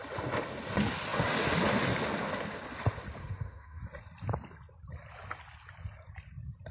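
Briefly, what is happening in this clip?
Asian elephant wading in a river, water splashing and sloshing around its body.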